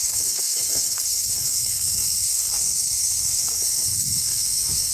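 Loud, steady high-pitched chorus of summer insects, cicadas or crickets droning together without a break. Underneath it, faint low thumps and rustles of someone walking.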